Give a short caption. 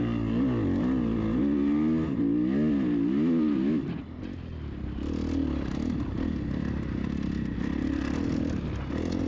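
Motocross bike engine revving hard as it is ridden, its pitch constantly rising and falling with the throttle and gear changes.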